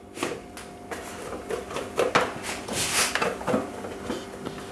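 Piping bag of Italian meringue being squeezed and handled: a quick run of soft rustles and crinkles, thickest about two to three and a half seconds in, over a steady low hum.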